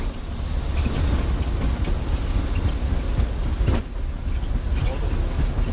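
C42 Ikarus ultralight's engine and propeller running as the aircraft rolls along the runway, a loud steady low rumble. There is a sharp knock right at the start and another about four seconds in.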